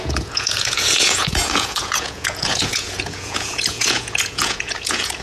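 A chamoy-soaked dill pickle being bitten into and chewed: one loud crunch of the first bite right at the start, then repeated crisp, wet crunching and chewing clicks.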